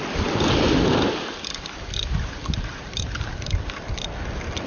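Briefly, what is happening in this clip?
Small surf washing up a sandy beach, with wind buffeting the microphone.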